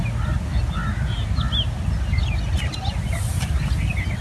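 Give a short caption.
Many birds chirping and calling in quick, overlapping short notes over a steady low rumble.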